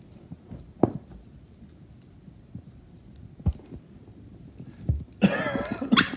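Beagle puppy and cat scuffling in play, with a couple of soft knocks, then near the end a burst of puppy play vocalizing, a wavering, pitched sound.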